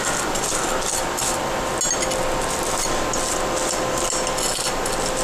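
A knife scraping as it spreads cream cheese across a slice of toasted keto bread: faint, scattered light scrapes and clicks.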